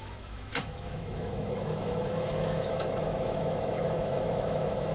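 A rack power amplifier switched on with a click, then a steady hum and whir that swells over about a second and holds as it powers up. Two light ticks come near the middle.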